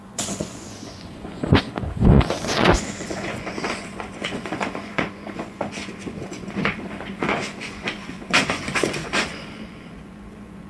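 A small pet's paws scampering and scratching on a wooden parquet floor, with loud knocks about one and a half to two and a half seconds in and scattered light taps and scuffs after.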